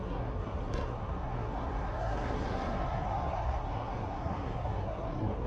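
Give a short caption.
Steady road and traffic noise from a moving bicycle on city streets, with a low rumble of wind on the microphone.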